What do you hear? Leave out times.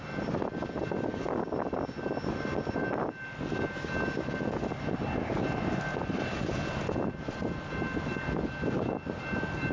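Freight train tank cars rolling past, their steel wheels clattering and knocking over the rail joints with a steady rumble.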